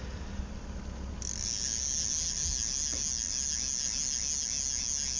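Fishing reel clicking in a fast, steady ratchet while a fish is played on a bent rod. It gets much louder about a second in, over a low steady rumble.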